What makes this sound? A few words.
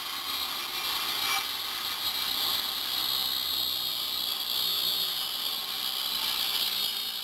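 circular saw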